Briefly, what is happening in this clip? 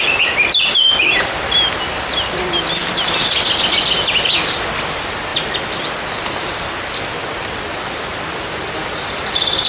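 Small songbirds singing: short repeated trills and chirps that come and go.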